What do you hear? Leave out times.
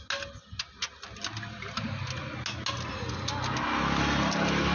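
Sharp metal clicks of a torque wrench and socket on the cylinder-head bolts of a Toyota Kijang 5K four-cylinder pushrod engine, repeated bolt after bolt, as the head bolts are rechecked at their final 7 kg torque.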